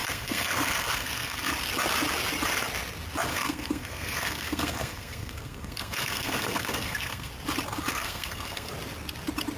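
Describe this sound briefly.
Footsteps on the loose rock and gravel floor of a narrow mine tunnel, with crunches, scuffs and sharp clicks of stones.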